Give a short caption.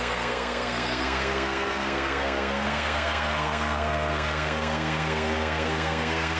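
OpenPPG SP140 electric paramotor's motor and three-blade propeller on a ground run.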